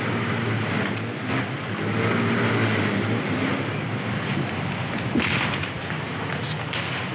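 Low, steady rumble of a car engine and street traffic, with a sharp knock about five and a half seconds in.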